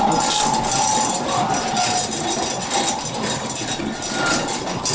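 Hand chain of a roll-up warehouse door rattling and clinking as the door is hauled up, with the door's slats rolling.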